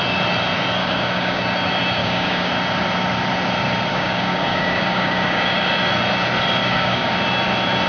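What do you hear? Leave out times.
Jet aircraft engines running at idle.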